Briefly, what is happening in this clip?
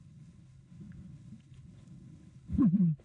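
Underwater sound from a submerged phone microphone: a steady low hum.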